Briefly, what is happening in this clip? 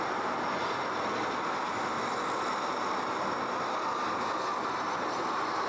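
Aircraft engines running loudly and steadily: a broad rush with a high-pitched whine over it.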